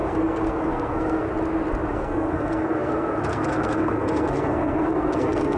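Airbus A330-200's General Electric CF6-80E1 turbofans at takeoff thrust during the takeoff roll: a steady jet-engine rush with a steady humming tone running through it.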